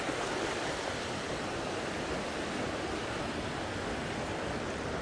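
Ocean surf washing over shoreline rocks: a steady, unbroken rushing.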